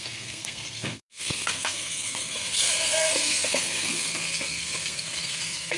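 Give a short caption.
Fish steaks frying in hot oil in an iron kadai, a loud sizzle as a piece is laid in the oil.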